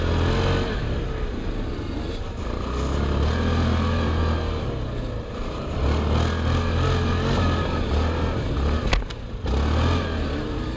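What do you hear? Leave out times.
Quad ATV's engine revving up and down as it is ridden hard along a bumpy dirt trail, its pitch rising and falling over and over with the throttle.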